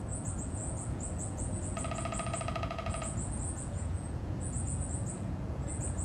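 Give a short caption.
Downy woodpecker drumming on a tree limb.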